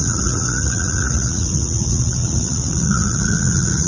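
A chorus of crickets and other insects: a steady, high-pitched trill, with a lower buzzing call coming in twice.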